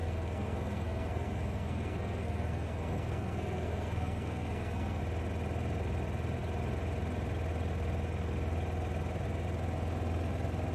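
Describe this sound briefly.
A Kawasaki Mule side-by-side's engine running at a steady speed under way, a low, even drone with no change in pace.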